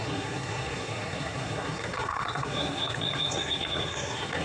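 Songbirds calling: quick chirps, then a long high trill of rapid repeated notes that speeds up toward the end, over a steady low hum. About one and a half seconds in, a brief louder burst of clicking.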